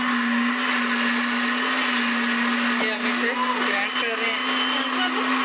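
Electric countertop blender running loudly and steadily, grinding yogurt and browned fried onions into a paste.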